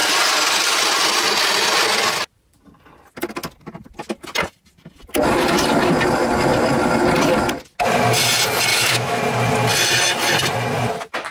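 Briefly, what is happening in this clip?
Vertical band saw cutting a 1/8-inch aluminium sheet, running in three long stretches that each start and stop abruptly.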